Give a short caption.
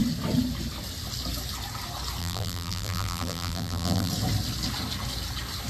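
Kitchen faucet running in a steady stream into a plastic container of walleye fillets in a stainless steel sink, with small splashes as hands swish the fillets to rinse them.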